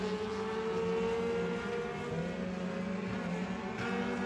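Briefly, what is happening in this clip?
Dirt-track race car engines running laps on a clay oval, their pitch rising and falling as the cars accelerate out of the turns and lift into them.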